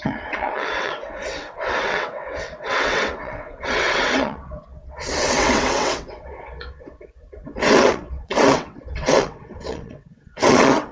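Instant cup-ramen noodles slurped from the cup, a run of separate slurps. The later slurps, from about two-thirds of the way in, are shorter, louder and come quicker.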